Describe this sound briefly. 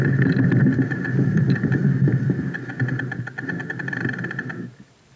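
Fat bike descending a forest dirt trail, heard from a handlebar-mounted camera: the wide tyres rumble over the ground while the bike rattles and knocks over roots and bumps.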